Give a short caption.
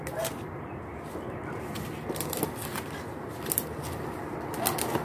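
Large fresh green leaves being stripped and torn by hand: irregular crisp rips and rustling as strips are peeled off along the leaves.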